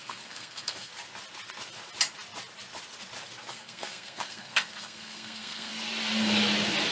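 Hand tap being turned with a bar tap wrench, cutting a thread in a small metal block held in a bench vise: faint scraping and ticking, with two sharp metallic clicks. Near the end a hiss swells up with a low hum under it.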